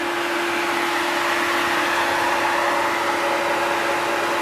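Electric thermo radiator fan running: a steady whirring rush of air with a constant hum.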